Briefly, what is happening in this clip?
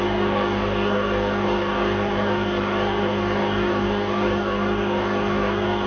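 Small two-stroke portable generator (G850) running at a steady speed, its engine note unchanging throughout.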